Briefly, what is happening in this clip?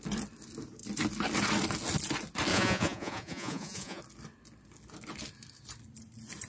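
Plastic and glass beads on a handmade beaded bag clicking, rattling and rustling as it is handled and turned over.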